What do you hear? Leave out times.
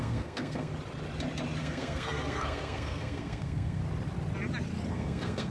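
A steady low motor rumble, like an engine running nearby.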